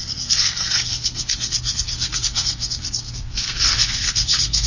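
Paper tissue rubbed quickly back and forth over a CPU's metal lid, wiping off old thermal paste: a run of fast scratchy strokes that pauses briefly a little before three and a half seconds in, then resumes.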